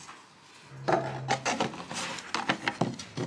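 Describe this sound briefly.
Thin wood-finish sample boards being handled and shuffled, clacking, tapping and sliding against each other and the table in four bursts.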